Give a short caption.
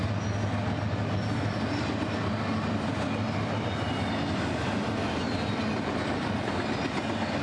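Double-stack intermodal freight train rolling past on steel rails, a steady loud rumble of well-car wheels with high wheel squeals coming and going.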